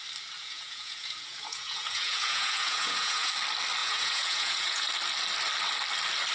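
Water poured into a hot nonstick pan of frying moth-bean dal, setting off a steady hiss and sizzle from about one and a half seconds in. Before that there is only the quieter sound of the dal frying, with a few small clicks.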